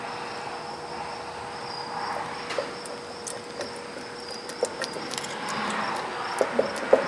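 Light scattered metal clicks and taps as the brake lathe's gearbox housing halves and a hand tool are worked together, more of them toward the end, over a faint steady high-pitched whine and low hum.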